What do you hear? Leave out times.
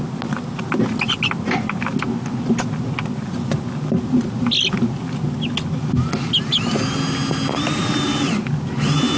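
Young, half-feathered chickens giving short, high peeps and chirps, with sharp taps and scratches right at the microphone as they peck and push against it.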